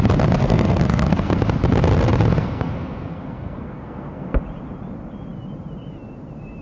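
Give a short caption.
Aerial firework shells bursting in a rapid barrage.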